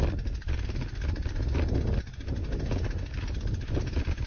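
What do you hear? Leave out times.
Gusty low rumble of wind buffeting the microphone of a handlebar-mounted camera on a bicycle, with the tyres rolling over a dirt singletrack. The rumble is uneven, with brief dips.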